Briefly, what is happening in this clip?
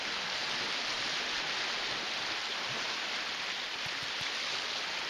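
Steady rushing wash of lake waves against a rocky shoreline.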